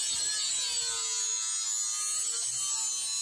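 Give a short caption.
Electric angle grinder with an abrasive disc grinding the steel of a billhook blade made from a chainsaw guide bar: a steady, loud, hissing grind with a motor whine that wavers in pitch.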